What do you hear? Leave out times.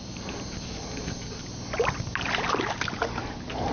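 A small bass being reeled in and landed into a plastic kayak.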